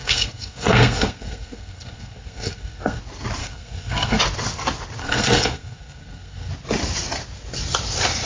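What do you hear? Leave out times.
Boiled, plant-printed paper pages rustling and sliding as they are turned over and laid down on a wooden table, in scattered soft bursts with a few sharper ones.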